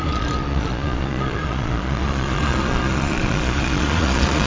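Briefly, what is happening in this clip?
Pickup truck driving on a road: the engine running under a steady rush of tyre and wind noise, its note rising a few times later on as it gathers speed.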